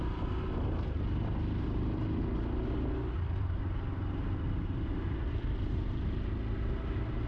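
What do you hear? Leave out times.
Honda Super Cub C125's single-cylinder four-stroke engine and exhaust running under way.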